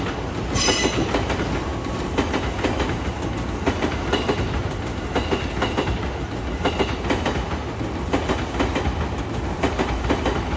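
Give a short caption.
Keiyo Rinkai Railway diesel locomotive KD501 passing close at shunting speed.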